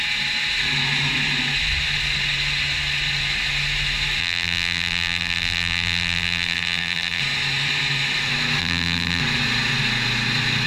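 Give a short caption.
CNC milling machine running through a machining operation.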